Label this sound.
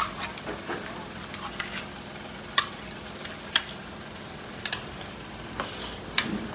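ladle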